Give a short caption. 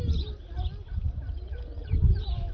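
Small birds chirping and twittering on a hillside where hens forage and cluck in wavering, mid-pitched calls.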